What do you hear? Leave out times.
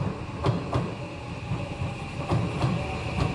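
Odakyu 1000-series electric train rolling slowly past into the station.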